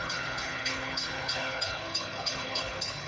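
Railroad crossing bell ringing in steady strikes, about three a second, while a Metra bilevel commuter train rumbles past through the crossing.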